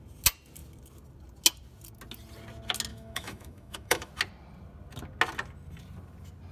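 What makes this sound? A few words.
power ratchet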